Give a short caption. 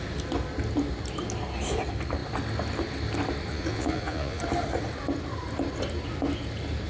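Close-up chewing and slurping of chow mein noodles, with many irregular small wet smacks and clicks from the mouth.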